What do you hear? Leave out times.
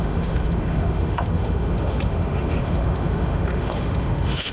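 Water lapping and sloshing against the hull of a small outrigger boat, over a steady low rumble.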